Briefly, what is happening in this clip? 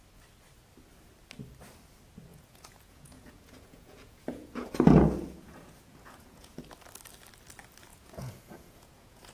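Small crinkling, scraping and tearing handling sounds as fingers work at the fiberglass edge of a fuel-tank sump opening.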